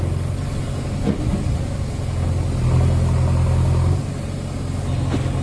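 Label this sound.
backhoe loader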